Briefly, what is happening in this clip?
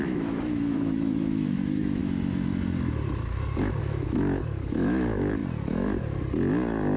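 Yamaha YZ250FX dirt bike's four-stroke single-cylinder engine under way off-road.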